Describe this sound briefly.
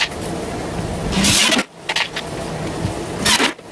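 Workshop assembly sounds: short whirring bursts of a cordless drill driving screws into MDF panels, among knocks and clatter of panels and metal drawer runners being handled.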